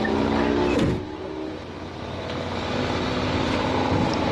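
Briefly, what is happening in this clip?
Handling knocks and footsteps as someone walks out of a wooden shed onto concrete.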